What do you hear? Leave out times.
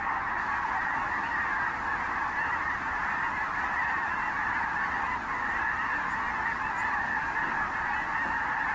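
A huge flock of snow geese flying in and landing, calling all at once. Their massed honking is steady and unbroken throughout.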